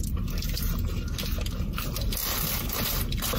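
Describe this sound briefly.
Close-up eating sounds: chewing and crunching on fried catfish sliders and fries.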